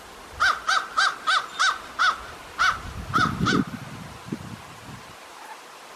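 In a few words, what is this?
crow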